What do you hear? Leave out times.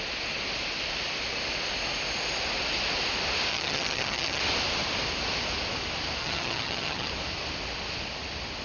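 Wind rushing over the onboard camera of an RC airplane in flight.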